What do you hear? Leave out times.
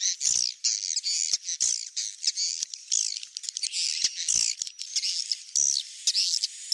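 A flock of swiftlets calling, a continuous dense twittering of high chirps: the walet call sound used to lure swiftlets to roost.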